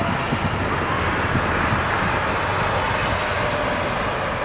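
Loaded autorack freight train rolling along the rails: a steady rumble of steel wheels on track with faint small clicks.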